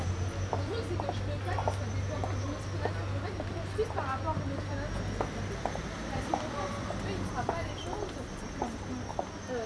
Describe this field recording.
Pedestrians on Rue du Roi de Sicile. Binaural recording.